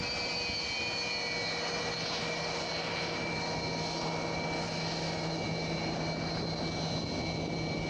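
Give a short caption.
Sukhoi Su-30's twin jet engines whining at taxi power.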